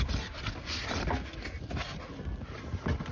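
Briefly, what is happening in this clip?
Rustling and scraping of the car's trunk carpet lining as a gloved hand pulls it back, with irregular knocks and bumps from the handling.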